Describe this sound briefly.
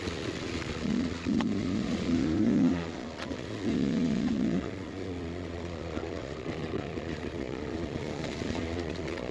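A two-stroke dirt bike engine, a Beta Xtrainer 300, runs steadily on a rough trail.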